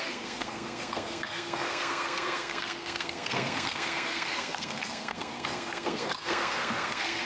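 Playing cards handled very fast by gloved hands: a dense, steady crackle and flutter of card stock, with a faint low hum coming and going underneath.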